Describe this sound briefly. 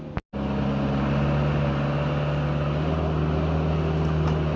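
Engine of an old sugarcane truck heavily loaded with cane, labouring up a hill road.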